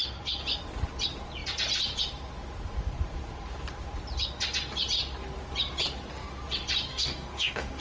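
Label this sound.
sparrow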